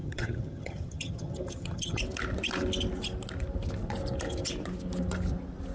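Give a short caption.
Pickleball rally.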